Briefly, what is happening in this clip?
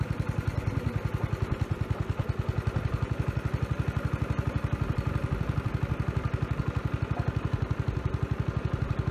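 A motor vehicle's engine running steadily at an even speed, with a fast, regular pulse and no change in pitch.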